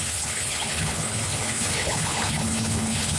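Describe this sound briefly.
Kitchen tap running steadily into the sink while slices of lotus root are rinsed by hand in the stream, with light handling clicks.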